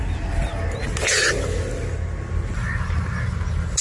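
Cobra hissing in two short, sharp bursts, one about a second in and a louder one at the very end as the mongoose lunges at it.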